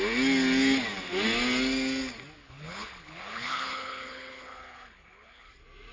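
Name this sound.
snowmobile engine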